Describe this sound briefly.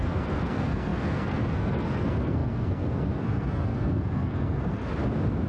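Strong wind buffeting the microphone: a loud, gusting rumble of noise, heaviest in the low end, with no let-up.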